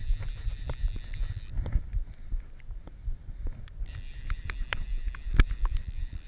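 Wading through river water: splashing and sharp dripping clicks close to the microphone over a low rumble. A loud hiss cuts out about one and a half seconds in and comes back for a few seconds near the end.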